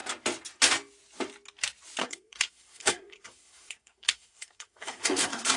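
Household cleaning clatter from a broom, dustpan and metal bin being handled: a string of sharp knocks and taps, a few with a short ringing tone. About five seconds in it gives way to a denser rushing scrape.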